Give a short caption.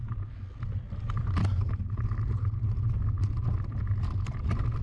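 Mountain bike being ridden over a rough trail: steady wind rumble on the microphone and tyre noise, with scattered knocks and rattles from the bike over bumps, thicker a few times.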